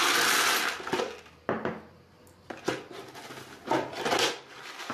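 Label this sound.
pouring grain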